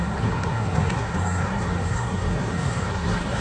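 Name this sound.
engine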